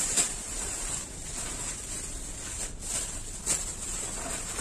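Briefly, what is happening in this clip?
Hands tossing and turning a heap of shredded white cabbage with grated carrot and salt: soft rustling with occasional crisper crunches of the cabbage strands. The mixing is deliberately light, so the salted cabbage does not yet release its juice.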